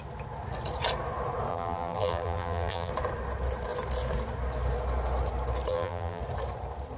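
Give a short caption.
Lye water pouring in a thin, steady trickle into a stainless steel stock pot of melted soap oils, with a few light clicks as a silicone spatula stirs the mixture.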